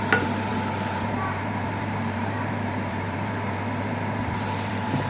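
Steady hiss and low hum at the stove while onions cook in a covered aluminium pan over a low gas flame, with one short tap about a third of a second in.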